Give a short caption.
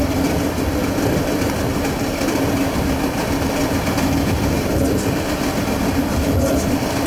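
Diesel suburban railcar running along the track, heard from inside the cab: a steady engine drone with a constant hum over the rumble of the wheels on the rails.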